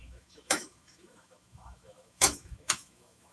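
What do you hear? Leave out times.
A metal utensil clinking against a stainless steel pan while broccoli and shrimp are stirred.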